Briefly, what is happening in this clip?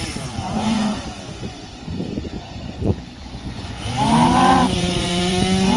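Gas chainsaw running and revving up and down as it cuts through small tree trunks, with cattle mooing alongside.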